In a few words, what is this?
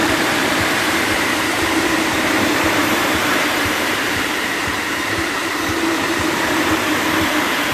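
train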